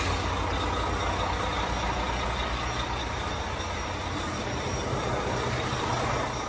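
Truck's diesel engine idling steadily, heard up close, a low pulsing rumble under a broad mechanical din.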